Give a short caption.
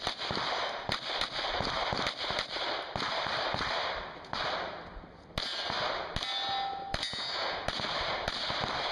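Smith & Wesson M&P 9L 9mm pistol fired in quick pairs and strings of shots.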